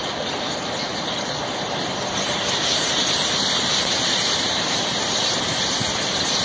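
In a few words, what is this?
bird flock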